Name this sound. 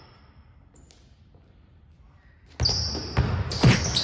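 basketball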